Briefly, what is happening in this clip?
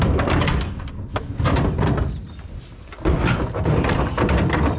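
Irregular thuds, knocks and scrapes of discarded household appliances (oil-filled heaters, a TV and other plastic and metal units) being shoved and stacked on a ute's tray, with several heavy bangs.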